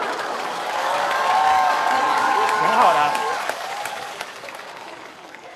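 Studio audience applauding, with some voices rising over the clapping in the middle. The applause fades away over the last two seconds.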